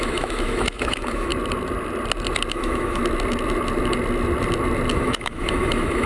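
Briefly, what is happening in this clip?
Vibrating noise from a GoPro camera tied to a road bike's handlebars with a shoelace, shaking and rattling against the bars as the bike is ridden: a steady buzz with frequent short clicks.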